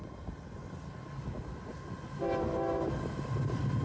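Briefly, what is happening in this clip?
Florida East Coast Railway diesel freight locomotive horn sounding a chord of several notes.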